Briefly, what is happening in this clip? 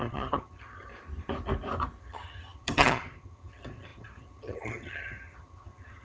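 Knife slicing beef hot dogs on a cutting board: clusters of knocks as the blade comes down through the sausage onto the board.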